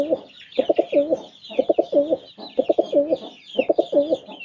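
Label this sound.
pigeon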